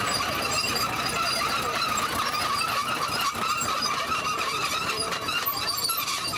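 Marshall tractor engines running in a steady low drone, with a continuous high, wavering squeal over them.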